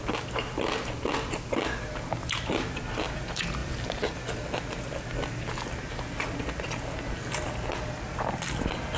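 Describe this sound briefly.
Biting and chewing crispy baked pork belly crackling, a run of sharp crunches all through.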